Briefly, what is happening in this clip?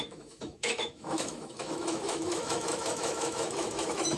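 Janome computerized sewing machine stitching a seam.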